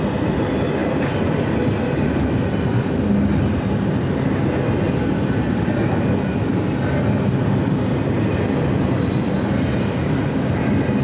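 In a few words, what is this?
freight train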